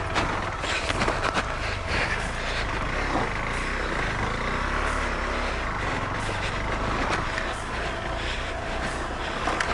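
KTM 390 Adventure's single-cylinder engine running as the bike is ridden over a rough dirt track, with frequent short knocks throughout. The engine note rises and falls about three and a half to five and a half seconds in.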